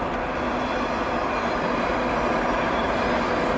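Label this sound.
freight train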